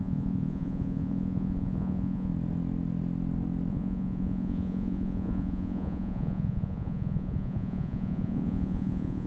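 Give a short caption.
On-board sound of a Yamaha Taurus motorbike cruising at steady speed, its engine holding an even note that dips briefly a few times, over a heavy low rumble of wind and road noise.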